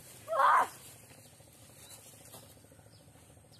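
A single short, loud shout from a person about half a second in, its pitch rising and then falling; otherwise only a low outdoor background.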